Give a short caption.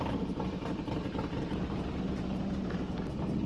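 Harley-Davidson motorcycle's V-twin engine running steadily at idle just after being started.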